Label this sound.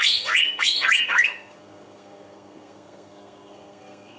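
fairy-bluebird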